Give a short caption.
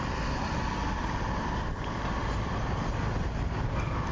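Honda XRE 190's single-cylinder engine running steadily as the motorcycle is ridden, mixed with wind rushing over the microphone.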